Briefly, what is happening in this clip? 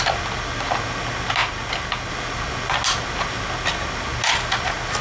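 Irregular sharp clicks and light scraping of laptop memory sticks and their spring clips being worked in the RAM slots.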